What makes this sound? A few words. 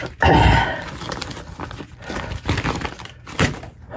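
packaging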